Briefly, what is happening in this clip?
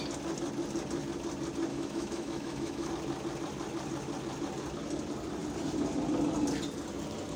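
A small electric motor runs with a steady, rattly hum in a machine workshop.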